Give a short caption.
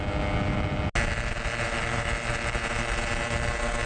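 Yamaha RX-King 135cc two-stroke motorcycles running at a steady cruise through their 'packing power' aftermarket exhausts, with several bikes riding together.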